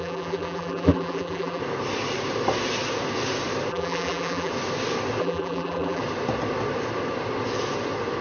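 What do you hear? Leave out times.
Steady rushing kitchen hum over which a ladle scrapes and swirls crêpe batter around a non-stick frying pan, with a couple of light knocks early on.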